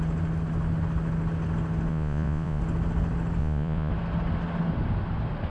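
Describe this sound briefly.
A vehicle driving along a paved road.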